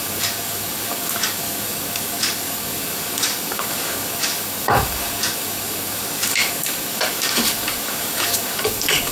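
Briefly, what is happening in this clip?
Scattered light clicks and knocks of kitchen utensils against a bowl.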